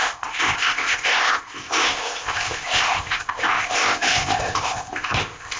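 Hands mixing and rubbing damp, crumbly fishing groundbait in a plastic basin: an irregular run of gritty rustling and scraping strokes.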